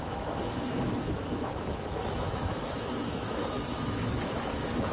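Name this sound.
wind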